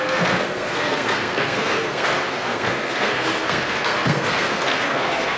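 Open-air football pitch ambience: a steady rushing noise with faint distant shouts, and a few dull thuds, the clearest about four seconds in.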